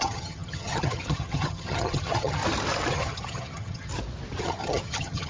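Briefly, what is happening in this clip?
Creek water sloshing and trickling.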